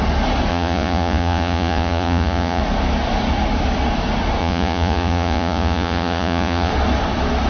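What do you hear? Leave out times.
Several Suzuki motorcycles running together inside a steel-mesh globe of death, a loud steady massed engine drone with no single rev standing out.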